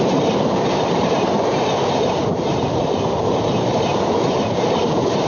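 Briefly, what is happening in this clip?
Coaches of an Indian Railways express train passing close by at speed.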